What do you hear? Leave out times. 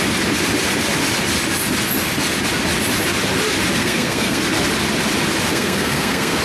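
Freight cars of a passing mixed freight train, tank cars and covered hoppers, rolling by at steady speed: a continuous rumble and clatter of steel wheels on the rails.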